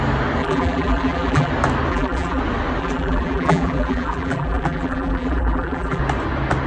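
Plastic card scraping along the seam of a laptop's plastic bottom panel, with small irregular plastic clicks and ticks and one sharper click about three and a half seconds in, over a steady low hum.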